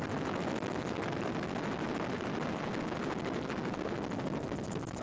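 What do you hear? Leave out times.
Helicopter in flight heard from inside the cabin: a loud, steady din of rotor and engine.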